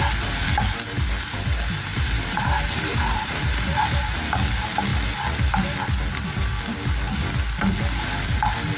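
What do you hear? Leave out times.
Chopped red onion sizzling in a nonstick frying pan while a spatula stirs it, with frequent small scrapes and taps of the spatula against the pan.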